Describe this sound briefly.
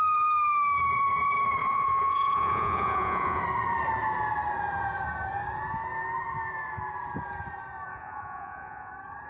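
Emergency rescue squad vehicle's wailing siren approaching, passing close and fading away, with two short air-horn blasts as it nears. The wail drops in pitch as the vehicle goes by, with a burst of engine and road noise at the moment it passes.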